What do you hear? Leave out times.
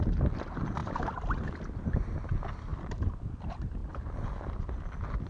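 Vinyl inflatable baby float being squeezed and handled to push its air out through the valve: irregular crinkling and rubbing of the plastic.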